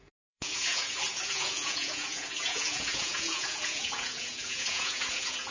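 Water pouring steadily into an aluminium pot on the stove, starting abruptly about half a second in.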